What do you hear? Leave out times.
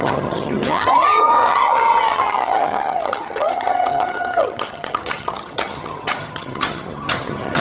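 Drill rifles clacking and slapping into the cadets' hands as they are spun, tossed and caught, a rapid, irregular series of sharp claps.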